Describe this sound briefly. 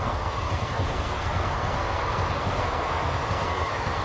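Indian Railways electric train running past with a steady loud rumble and wheels clattering over the rail joints.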